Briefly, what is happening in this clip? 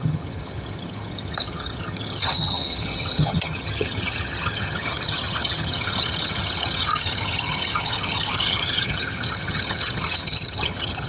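Baitcasting rod and reel being cast and worked from a small boat: scattered light clicks and knocks over a faint steady hiss.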